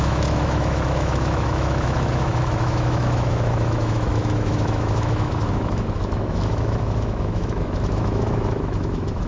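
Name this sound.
airboat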